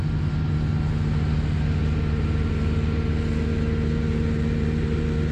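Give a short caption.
Trackless MT6 tractor's diesel engine running steadily while it maneuvers.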